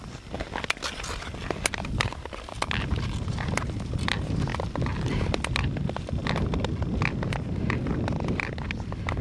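Sharp clicks and scrapes of ice-skate blades on natural river ice. From about two and a half seconds in, a steady low rumble of wind on the microphone.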